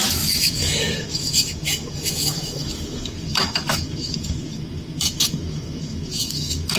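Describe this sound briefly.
A handful of faint clicks and taps from hands handling the open server and camera.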